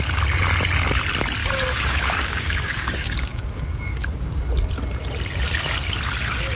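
Water pouring from a plastic watering can's rose head onto wet potting soil in a terracotta pot: a steady trickling splash.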